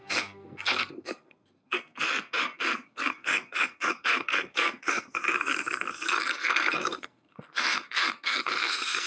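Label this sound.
straw scraping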